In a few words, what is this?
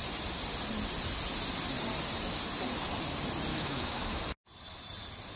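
steam locomotive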